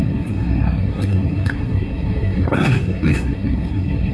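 A man gives two short throaty vocal sounds, falling in pitch, about three seconds in, a reaction to tasting spicy ramen soup, over a steady low room hum.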